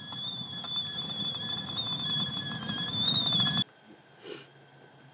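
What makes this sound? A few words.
kettle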